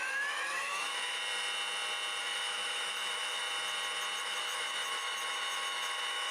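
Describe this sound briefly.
Chevalier surface grinder switched on with a click.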